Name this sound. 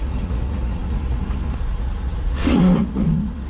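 truck engine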